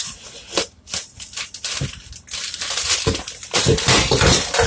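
Plastic freezer bag crinkling and crackling as it is peeled off a block of frozen chicken stock, sparse at first and much louder and denser near the end.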